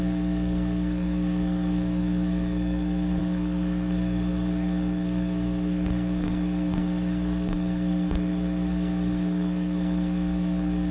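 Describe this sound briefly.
Steady low electrical hum with several overtones, and faint scattered clicks of static.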